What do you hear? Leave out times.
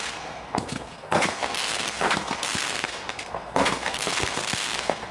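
Weco Firefighter firework going off.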